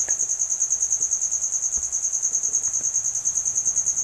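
Insect trilling steadily: a high-pitched tone pulsing in fast, even beats, with a few faint clicks.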